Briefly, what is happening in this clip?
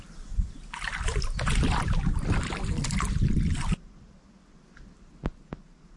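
Kayak paddle strokes splashing in calm river water.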